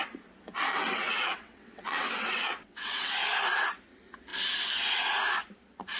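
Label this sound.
sanding, rotary tool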